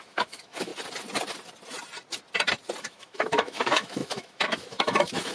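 Handling noise of aluminium extrusion rails and cardboard packing: irregular rustling, scraping and light knocks.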